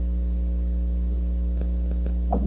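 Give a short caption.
Steady low electrical hum made of several constant tones, in a pause between spoken words.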